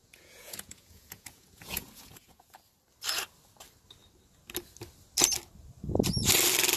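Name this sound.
impact gun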